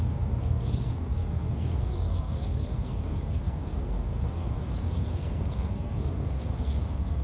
Njegoševa ulica, Maribor, Slovenia - insects by the side of the road
insects singing by the side of the dirt road on a hot, hot afternoon